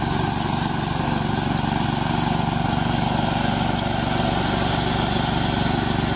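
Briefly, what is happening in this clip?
Walk-behind lawn mower's small engine running steadily as it cuts through tall, overgrown grass.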